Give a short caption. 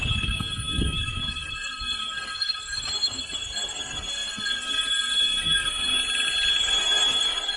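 Railway pedestrian-crossing warning signal sounding continuously, a steady high ringing tone that warns of an approaching train.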